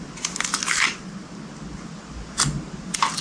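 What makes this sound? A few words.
slime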